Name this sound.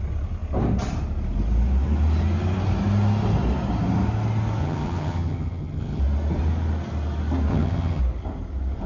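wheel loader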